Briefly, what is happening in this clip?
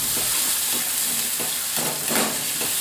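Chopped tomatoes sizzling in oil in a frying pan on a gas stove while a metal spoon stirs and scrapes the pan.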